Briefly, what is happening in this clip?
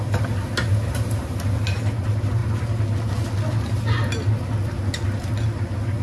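Scattered light clicks and taps of kitchenware being handled, at irregular intervals over a steady low hum.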